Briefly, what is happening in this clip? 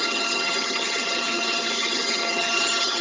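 Shop vacuum running with a steady whine.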